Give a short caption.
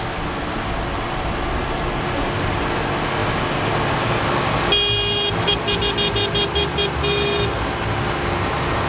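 Fendt tractor pulling a Horsch corn planter.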